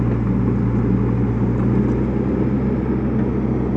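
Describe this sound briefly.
Kubota KX121-3 mini excavator's diesel engine running steadily as the boom and bucket dig and move soil. The engine hum swells and eases a little with the hydraulic work, and there are a few faint ticks.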